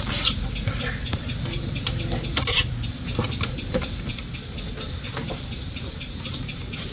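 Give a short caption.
Insects chirring steadily in one high, unbroken tone, with scattered sharp knocks and taps on top.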